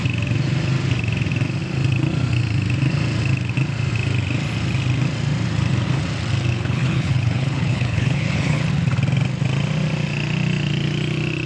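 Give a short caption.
Tractor and motorcycle engines running together, a continuous low engine hum.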